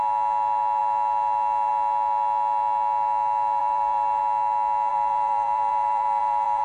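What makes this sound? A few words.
emergency alert siren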